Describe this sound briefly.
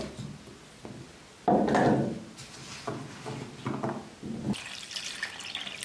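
Chef's knife cutting raw potatoes on a wooden cutting board: irregular sharp knocks of the blade striking the board.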